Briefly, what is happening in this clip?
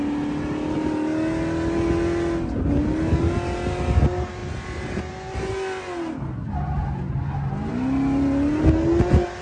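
Drift car engine held at high revs.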